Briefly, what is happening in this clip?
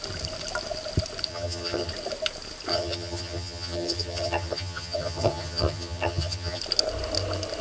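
Underwater ambience on a shallow rocky reef, heard through an action camera's housing: a continuous crackle of snapping shrimp over a faint steady high whine.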